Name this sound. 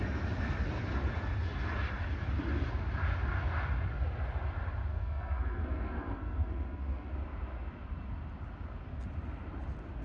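jet airliner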